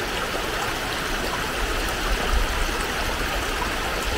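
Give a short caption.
Small creek running steadily, a constant rushing hiss.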